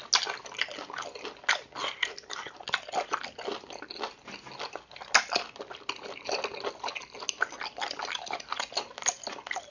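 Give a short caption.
Close-miked wet chewing, smacking and slurping of octopus and gummy jelly, a steady stream of quick sticky mouth clicks.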